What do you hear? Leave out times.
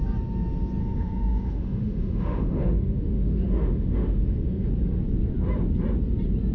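Steady low rumble of an Airbus A320 cabin during taxi.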